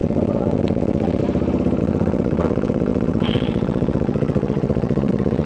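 KTM RC motorcycle's single-cylinder engine running steadily at low revs with an even, rapid beat and no revving, as the bike moves slowly.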